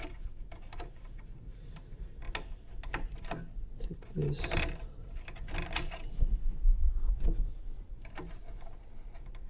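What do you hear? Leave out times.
Irregular clicks, taps and plastic rattles of hands fitting an Intel stock CPU cooler and its fan cable onto a motherboard inside a computer case.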